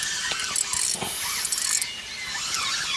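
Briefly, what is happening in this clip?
Spinning fishing reel being cranked in short bursts, its gears and ratchet whirring and clicking, while a heavy fish is reeled in on a feeder rod.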